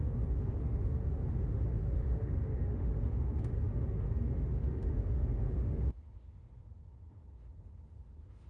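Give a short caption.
A few sharp clacks from the overhead luggage bin as a bag goes in and the lid is handled.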